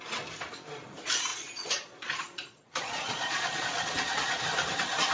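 An engine on a stand being cranked over: a sharp pop right at the start, then uneven surges for about three seconds. The cranking cuts off abruptly, then resumes steadily for about three more seconds before stopping suddenly.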